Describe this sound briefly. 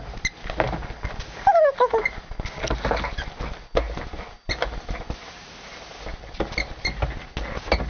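Border collie rummaging in a Christmas stocking of toys.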